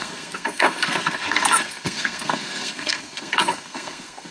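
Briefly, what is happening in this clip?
A weathered wooden picket gate being unlatched and pushed open, giving three sharp clacks of the latch and boards among softer rattling and handling noise.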